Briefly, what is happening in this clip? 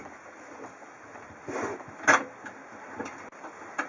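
Wooden camper dinette table being lowered and shifted into place to make a bed.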